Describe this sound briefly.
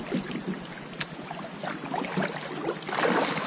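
Kayak being paddled with a double-bladed paddle: the blades dip and splash in the water.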